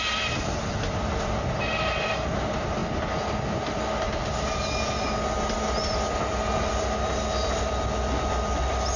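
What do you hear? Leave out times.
An NJ Transit diesel push-pull train of bilevel coaches rolls past at speed, with a steady rumble of wheels on rail and a thin, steady squeal.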